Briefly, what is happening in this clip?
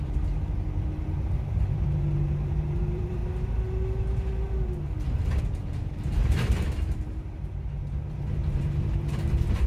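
Inside a VDL Citea XLE-145 city bus on the move, with its 8.7-litre Iveco Cursor 9 diesel engine and ZF Ecolife automatic gearbox: a low running rumble under a steady drivetrain whine that wavers and dips briefly, with a few knocks and rattles.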